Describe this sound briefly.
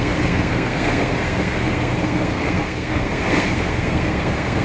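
Steady rush of wind and sea water along the side of a moving cruise ship, with wind on the microphone and a low steady hum underneath.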